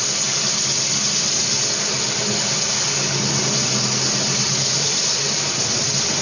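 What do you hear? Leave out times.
Marble floor grinding and polishing machine running steadily on wet stone: a steady motor hum under a high hiss, swelling briefly now and then.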